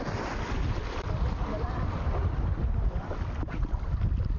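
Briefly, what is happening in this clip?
Wind buffeting the microphone over small sea waves washing and foaming against shoreline rocks, a steady rushing noise with a heavy low rumble.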